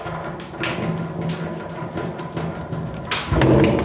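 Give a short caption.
White PVC drain pipe being worked loose and pulled off the stainless steel sink's drain tailpiece: plastic rubbing and scraping.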